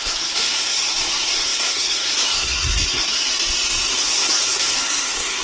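Steady hiss of broad noise, with a few low thumps about two and a half seconds in and again about a second later.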